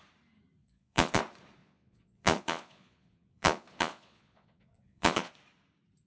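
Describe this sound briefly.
Rifle shots on a firing range: about a dozen sharp cracks at irregular intervals, several coming in close pairs, each trailing off in a short echo.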